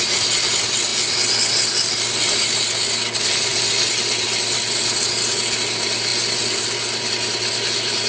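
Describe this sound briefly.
Stanley No. 8 plane iron being ground on the wetted stone wheel of a treadle grinder: a steady hiss of steel on stone as the edge is worked to grind out nicks.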